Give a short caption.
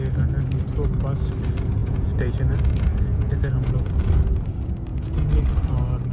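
Inside a moving bus.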